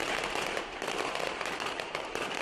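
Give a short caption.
Aerial fireworks display: a dense, unbroken run of bangs and crackle from many shells bursting in quick succession.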